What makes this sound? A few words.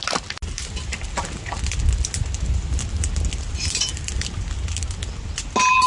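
pouring water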